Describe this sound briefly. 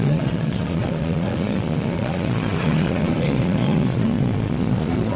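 Six-cylinder diesel engine of a Tatsa Puma D12F city bus running under way, its note rising and dropping several times as it pulls and changes gear.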